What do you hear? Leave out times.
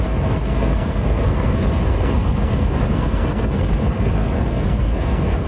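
Waterfall: falling water making a steady, loud rushing noise, heaviest in the low end.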